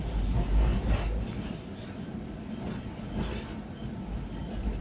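Tram running along the track, heard from inside the passenger car: a steady low rumble of wheels on rail. It is louder for the first second and a half, then settles a little lower.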